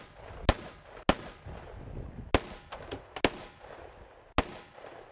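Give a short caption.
Close gunshots from the shooter's own guns.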